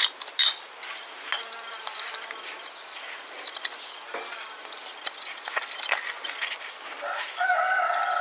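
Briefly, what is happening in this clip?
Steel parts of a foot pump (cylinder, piston disc, rod) clinking and knocking against each other and the sheet-metal table as they are handled, in two clusters of sharp clinks.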